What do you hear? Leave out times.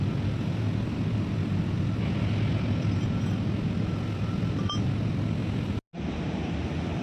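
Steady low rumbling background noise with a hiss on top.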